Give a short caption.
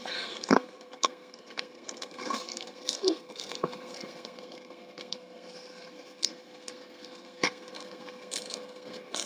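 People chewing cilok, chewy tapioca balls, close to a handheld microphone: scattered small wet mouth clicks and smacks. A faint steady hum runs underneath.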